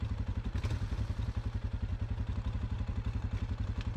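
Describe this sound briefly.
Single-cylinder four-stroke ATV engines running at idle and low throttle: the close, steady note of a Suzuki KingQuad, together with a Yamaha Bear Tracker 250 creeping through brush.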